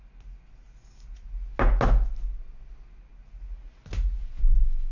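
Trading cards in a stack being handled and knocked against the desktop: a pair of sharp taps with a dull thud about two seconds in, and another pair near the end.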